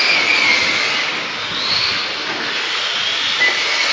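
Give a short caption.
Electric 1/8-scale RC buggies racing: a steady hiss of tyres and electric motors.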